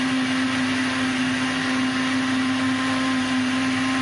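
Countertop electric blender running steadily at a constant pitch, its motor and blades churning a jar of liquid mix.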